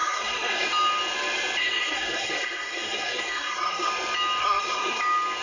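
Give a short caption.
Locomotive hissing steam steadily.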